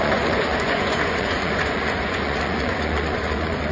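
Ambience inside a domed baseball stadium: a steady low hum under the murmur of a large crowd of spectators, with no distinct events.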